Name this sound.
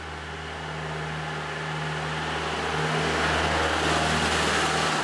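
vehicle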